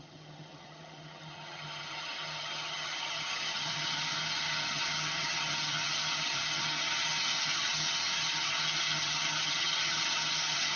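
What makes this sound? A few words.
steam locomotive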